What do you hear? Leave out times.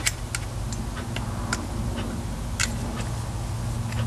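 Irregular light metallic clicks and taps of a screwdriver working inside a small RC model engine, trying to free a piston that has jammed at the top of its stroke, over a steady low hum.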